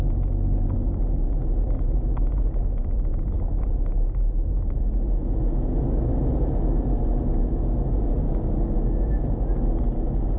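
Road noise inside a moving car's cabin: a steady, loud low rumble from the engine and tyres at road speed.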